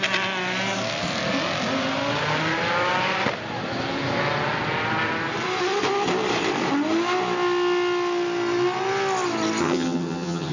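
A drag car accelerates hard away from the line, its engine pitch climbing in steps through the gear changes. After a cut, a Toyota Supra does a burnout: the engine rises to steady high revs with the rear tyres spinning, and the revs drop near the end.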